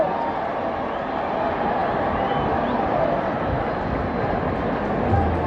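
Stadium crowd at a football match: many voices shouting and calling at once in a steady din, with one loud call just after the start.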